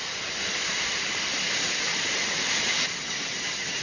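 A steady, even hiss that starts abruptly and eases slightly about three seconds in.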